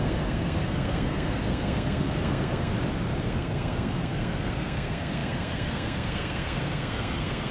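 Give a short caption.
Steady rush of falling and running water, loud and even.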